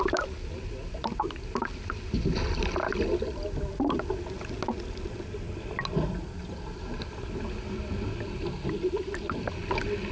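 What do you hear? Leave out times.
Muffled underwater sound picked up through an action camera's waterproof housing held in the sea.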